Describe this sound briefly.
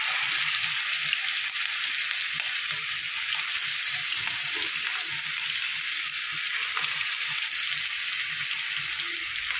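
Nargisi kofte, minced-meat balls wrapped around eggs, frying in hot oil on a medium flame: a steady sizzle with scattered small crackles and pops, easing a little over time.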